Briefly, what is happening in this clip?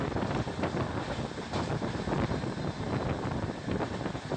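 Vaishali Express passenger train running at speed, heard from an open coach doorway: steady wheel-on-rail rumble with wind buffeting the microphone, and a few sharp clacks from the wheels over the track.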